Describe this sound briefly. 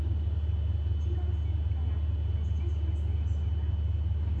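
Diesel freight locomotive idling: a steady low rumble, with a faint steady high tone above it.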